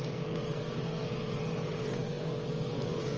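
Steady background hum and hiss, with no distinct events: the room tone picked up by the narrator's microphone.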